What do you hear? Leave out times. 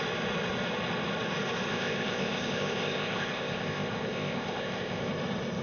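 Handheld gas torch burning steadily with a continuous hiss, its flame held into a chimney starter full of lump charcoal to light it.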